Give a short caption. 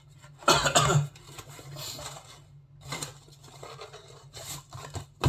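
Cardboard food boxes handled on a table.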